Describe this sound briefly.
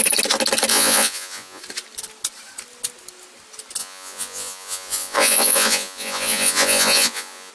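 Rusty old hole punch being handled and its spring-loaded lever worked.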